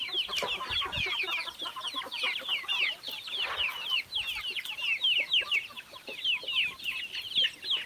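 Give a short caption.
A flock of young chickens peeping in a dense, continuous chatter of short high chirps.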